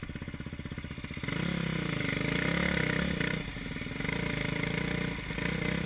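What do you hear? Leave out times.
KTM 350 SX-F motocross bike's single-cylinder four-stroke engine rising and falling with the throttle.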